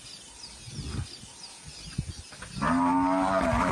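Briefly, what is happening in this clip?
Cape buffalo bellowing in distress as a lion seizes it.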